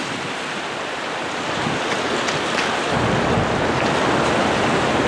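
Steady wash of wind and harbour water, slowly growing louder, with a low rumble joining in a little past halfway.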